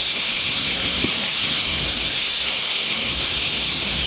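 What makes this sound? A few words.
insects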